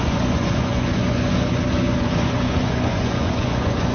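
Gas pressure washer engine running steadily under load, with the hiss of high-pressure water spraying from a RYOBI 16-inch surface cleaner's spinning spray bar as it is pushed over concrete.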